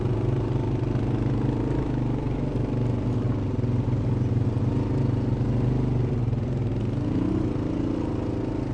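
A Suzuki DR-Z125L dirt bike's small single-cylinder four-stroke engine and a following ATV's engine running steadily at low revs, with a slight shift in pitch near the end.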